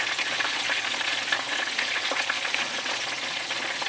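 Breaded chicken drumsticks frying in hot oil in a pan, a steady sizzle full of small crackles, as they are turned over with tongs.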